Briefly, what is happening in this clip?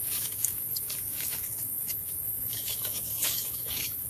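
Crunching and rustling of forest leaf litter and undergrowth during wild mushroom picking, in scattered crackles.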